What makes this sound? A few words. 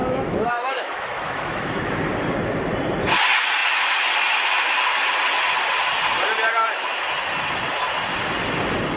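air brake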